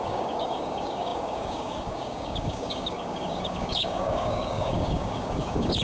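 Outdoor nest-camera sound: a steady low wind rumble with many short, thin bird chirps, and two sharp, louder sounds about three and a half and five and a half seconds in.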